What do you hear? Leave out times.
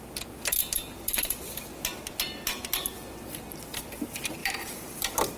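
Torque wrench ratcheting in short, irregular runs of sharp clicks as the exhaust manifold nuts are tightened to 71 inch-pounds.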